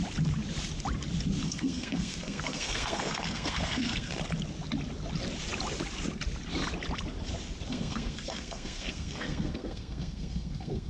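Wet drift net being hauled by hand over a boat's gunwale: rustling, dripping mesh with many small scattered clicks and knocks over a steady low rumble.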